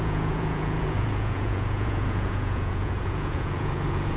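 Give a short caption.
A 1971 Triumph Trophy TR6C 650 cc parallel-twin motorcycle engine running under way on the road, mixed with wind and road noise.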